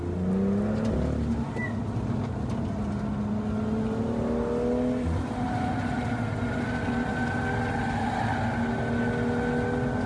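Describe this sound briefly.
2018 BMW M2's turbocharged straight-six heard from inside the cabin under hard acceleration, its pitch climbing through the gears with upshifts.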